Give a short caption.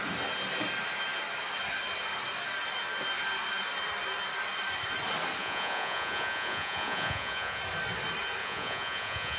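Ryobi cordless battery leaf blower running steadily: a rush of air with a steady high whine from its fan and an uneven low rumble underneath.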